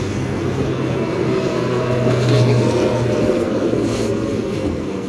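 Car engine idling, heard from inside the cabin, swelling slightly around the middle, with one sharp click near the end as the clutch pedal is worked.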